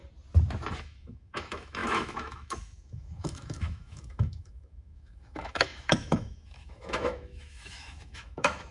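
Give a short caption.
Cleco pliers setting and releasing Cleco temporary fasteners in the drilled rivet holes of an aluminum rudder skin: an irregular string of sharp metallic clicks and clinks as the sheet-metal part is handled.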